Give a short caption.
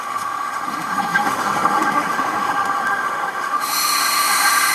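Scuba diver breathing through a regulator underwater.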